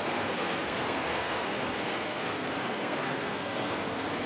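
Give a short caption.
Steady, even rushing noise with no breaks or changes.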